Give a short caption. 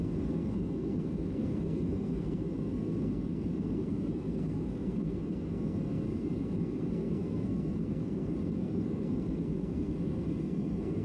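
Steady cabin noise inside a Boeing 737-500 climbing after takeoff: the even rush of airflow and the CFM56-3 turbofan engines at climb power, heard through the cabin wall beside the wing. Faint steady whines sit above the low rumble.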